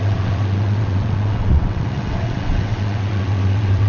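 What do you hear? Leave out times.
Steady low hum inside a submarine's cramped compartment.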